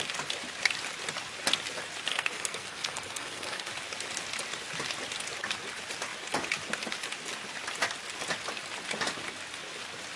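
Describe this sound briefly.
Steady rain falling, with many sharp separate drop hits.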